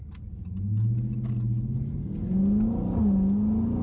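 Car engine accelerating hard, its pitch climbing, then dropping sharply on an upshift a little after three seconds in and climbing again as it pulls through the next gear.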